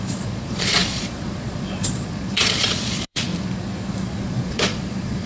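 Metal tablespoon clinking and tapping against a stainless steel mixing bowl as granulated sugar is spooned in: a handful of light, separate clinks a second or so apart, with a short cluster about halfway through.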